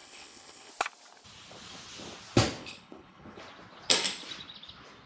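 Compressed air hissing steadily through an air chuck into a small ride-on mower tire's valve stem, fitted with a new valve core, stopping with a click about a second in as the chuck comes off. Then a knock and a metallic clink with a short ring.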